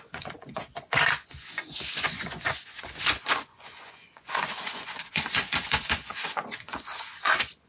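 A sheet of paper rustling and flexing as loose glitter is tipped off it into a plastic glitter tray, mixed with quick taps and clicks of the tray and glitter pot on the craft mat. A sharp knock near the end is the loudest sound.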